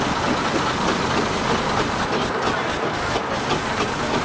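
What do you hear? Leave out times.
Vintage heavy vehicles running as they move slowly: a steam traction engine and a diesel ballast tractor, with voices in the background.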